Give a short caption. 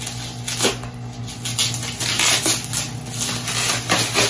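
Bubble wrap and plastic packaging being pulled and torn open by hand, rustling and crinkling with irregular crackles and a few sharper clicks.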